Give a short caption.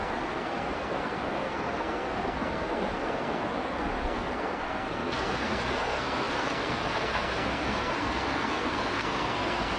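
Fast-flowing river current rushing steadily.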